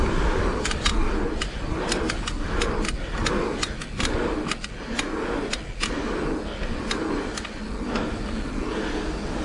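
Mountain bike riding on a dirt BMX track: a continuous rush of wind and tyre noise with a low rumble, broken by many sharp clicks and rattles from the bike over the bumps.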